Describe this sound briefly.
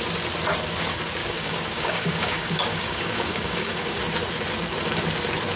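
Meat and tomato sauce simmering in a nonstick frying pan, a steady bubbling hiss.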